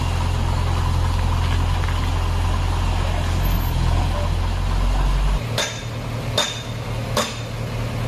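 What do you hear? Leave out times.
Diesel engine of a JCB 3DX backhoe loader running steadily while loading soil into a lorry.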